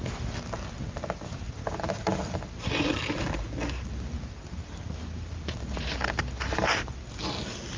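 Tabby cat's fur rustling and scratching against the phone up close, with scattered soft clicks and a sharper tick twice, about two and six and a half seconds in.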